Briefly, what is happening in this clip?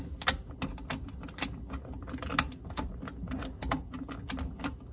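Irregular light clicks and taps of hard plastic and metal parts as a garbage disposal's discharge elbow and metal flange are fitted to the outlet and a bolt is worked in by hand.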